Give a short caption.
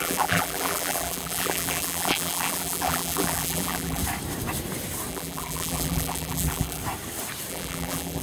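Dog panting.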